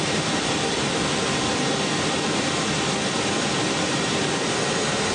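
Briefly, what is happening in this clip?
Steady roar of a helicopter's turbine engine running, with a faint constant whine over it.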